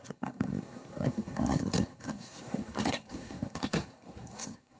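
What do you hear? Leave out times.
A cardboard shipping box being opened with scissors: blades cutting through packing tape, with irregular scraping, crackling and knocks as the cardboard and its flaps are handled.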